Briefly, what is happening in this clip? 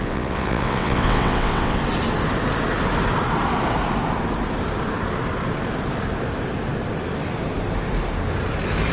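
Road traffic: vehicles passing.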